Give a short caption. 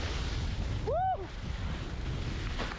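Wind buffeting the microphone with a steady low rumble, over the hiss of skis sliding across snow on a downhill run.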